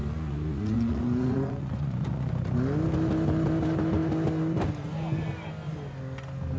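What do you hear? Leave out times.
Demolition-derby car engines revving hard and easing off again and again, their pitch rising and falling.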